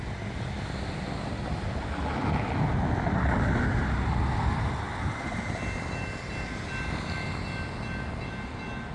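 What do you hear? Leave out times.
A car passes over the road.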